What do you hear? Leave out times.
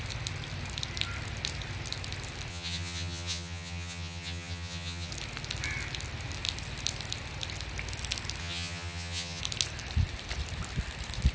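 Outdoor riverbank ambience.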